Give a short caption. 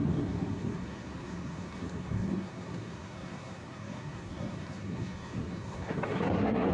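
Thunderstorm.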